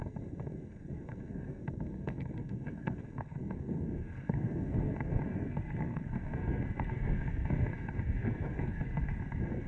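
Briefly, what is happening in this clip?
Mountain bike riding over rough trail: wind buffeting the microphone in a steady rumble.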